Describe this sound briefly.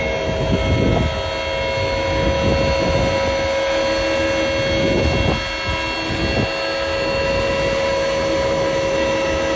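Electric RC helicopter (A109 scale body on T-Rex 450 mechanics) running on the ground with its main rotor turning: a steady high whine from the brushless motor and gear train with the rush of the blades. Irregular low buffeting gusts come and go underneath.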